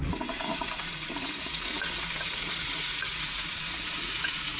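Chopped vegetables sizzling in hot olive oil as they are sautéed and stirred: a steady frying hiss, with a couple of sharp clicks about two and three seconds in.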